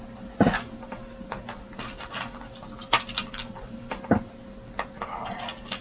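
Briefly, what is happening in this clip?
Scattered light clicks, taps and rustling as small carburetor parts and tools are handled, with a faint steady hum underneath.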